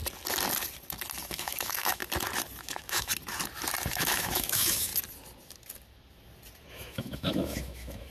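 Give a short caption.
Foil wrapper of a Magic.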